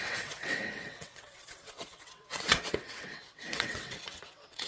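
Soft paper rustling as card tags are handled and journal pages turned, with a few sharper flicks and crinkles of paper.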